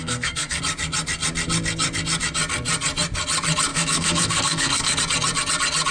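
Hand hacksaw cutting through the leg of a Pletscher bicycle centre stand held in a vise: rapid, even back-and-forth strokes with a rasping sound. It cuts off suddenly near the end.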